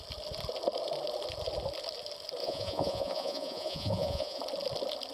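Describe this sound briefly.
Underwater recording.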